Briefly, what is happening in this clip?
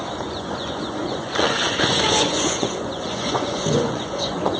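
Birds chirping and calling in the background, with rustling and scraping as a length of PVC pipe is shifted in loose soil.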